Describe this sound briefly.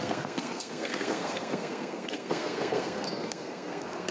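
A wheeled suitcase rolls across a hard terminal floor, making a steady rumble with scattered clicks and clinks from the wheels and the luggage.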